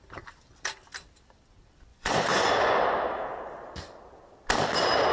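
AK-pattern rifle firing two single shots about two and a half seconds apart, each one a sharp crack followed by a long echo that fades over about two seconds.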